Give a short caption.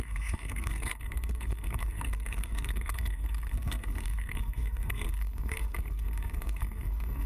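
Wind buffeting the microphone of a camera riding along on a mountain bike, a steady deep rumble, with frequent knocks and rattles as the bike bounces over the rocky dirt trail.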